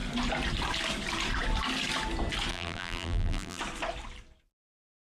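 Water splashing and trickling in a foot basin as a spa therapist washes a client's feet by hand, in many small irregular splashes. It cuts off suddenly about four and a half seconds in.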